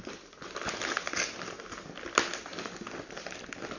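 Brown kraft packing paper crinkling and rustling as hands pull and crumple it while unwrapping a parcel, with a sharper crackle about two and a half seconds in.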